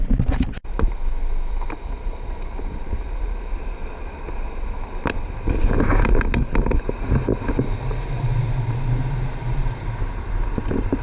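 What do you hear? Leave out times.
Steady low rumble of an SUV crawling along a rough forest track, picked up by a camera held out of the window on a pole.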